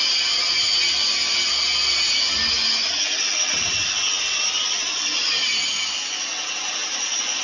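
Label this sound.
angle grinder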